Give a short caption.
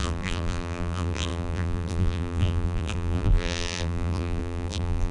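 A person chewing and biting food eaten by hand, fried fish in chili sambal with rice, picked up close by a clip-on microphone, with irregular sharp clicks throughout.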